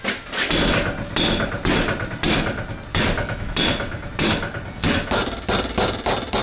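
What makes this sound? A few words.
glass door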